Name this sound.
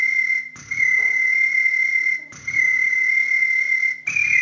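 whistle tone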